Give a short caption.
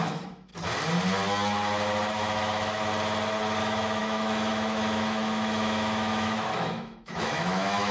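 Small electric kitchen grinder running in long pulses, grinding eggshells into powder.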